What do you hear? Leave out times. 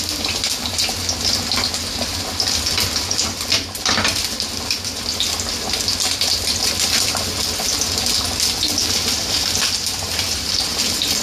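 Chicken wings frying in oil in a pan.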